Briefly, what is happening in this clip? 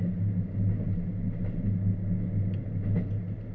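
Train running along the line, heard from inside the carriage.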